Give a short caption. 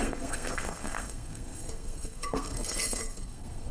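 Repotting handling sounds: potting soil and roots rustling as a plant is lifted out, and a black plastic nursery pot being worked out of a ceramic planter, with a few light clicks and knocks.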